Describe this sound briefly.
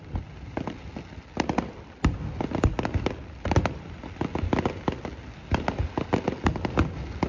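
Fireworks display.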